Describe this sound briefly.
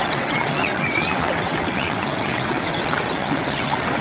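Fast-flowing river rushing over shallow riffles: a steady, even rushing of water.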